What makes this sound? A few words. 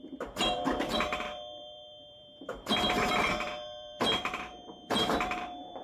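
chimes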